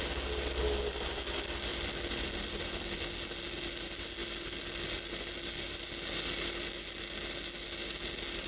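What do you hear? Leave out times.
MIG welding arc from a Lucky Star MIG-285L welder, running steadily as a bead is laid on 5–6 mm thick steel plate.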